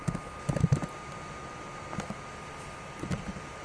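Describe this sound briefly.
Computer keyboard typing.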